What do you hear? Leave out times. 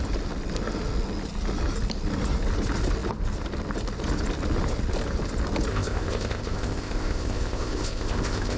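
Mountain bike descending a dirt trail: knobbly tyres rolling and skidding over dirt and roots, with the bike rattling over the bumps.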